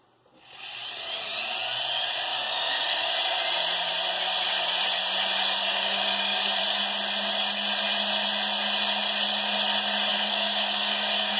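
Handheld rotary carving tool switched on about a second in, running up to speed and then running steadily as its small bit grinds the chalcedony cap off a fire agate.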